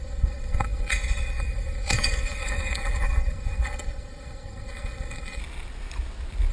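Two shotgun shots: a fainter crack, then about a second later a much louder, sharp report with a brief ringing tail. A low wind rumble sits on the microphone underneath.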